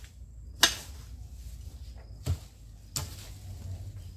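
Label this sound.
hoe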